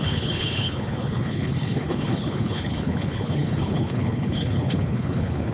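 Steady street traffic noise: a continuous low rumble of passing road vehicles, broken by two brief cuts in the audio, one just after the start and one near the end.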